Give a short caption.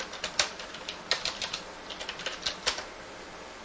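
Typing on a computer keyboard.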